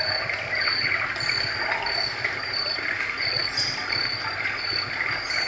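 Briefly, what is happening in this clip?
Roffie N600 white noise machine playing a nature-sound sample through its small speaker.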